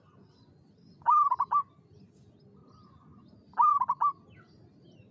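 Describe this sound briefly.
Zebra dove (perkutut) in a cage singing.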